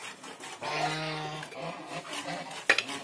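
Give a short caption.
Domestic geese moving about on a paved yard: a busy scratchy clatter of small clicks and scrapes.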